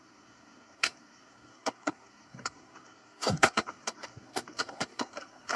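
Sharp clicks and knocks of a three-pin power plug being pulled from its socket and its cord handled against a stainless steel weighing-scale pan: a few separate clicks, then a quick cluster of clattering knocks about three and a half seconds in, followed by more scattered clicks.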